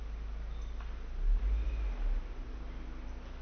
berlin: friedelstraße - the city, the country & me: night traffic
same procedure as every day
the city, the country & me: june 15, 2012